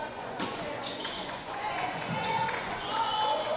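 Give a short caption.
Basketball game sound in a gym: a ball being dribbled on the hardwood floor, under the shouts and chatter of players, coaches and spectators.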